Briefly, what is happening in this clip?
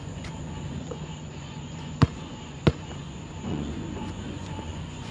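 Basketball bouncing on an outdoor asphalt court.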